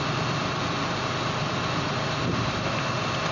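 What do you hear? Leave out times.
Steady low drone of the boat's engine running.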